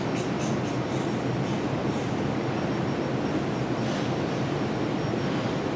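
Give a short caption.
Steady room noise from a meeting room.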